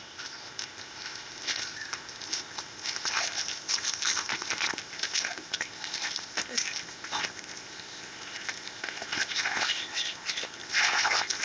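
Hands squelching and scooping through wet mud and shallow muddy water, with irregular wet splats, sloshes and drips that thicken about one and a half seconds in and again near the end.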